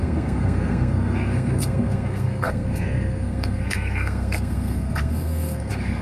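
Steady low rumble of road traffic, with a few faint clicks.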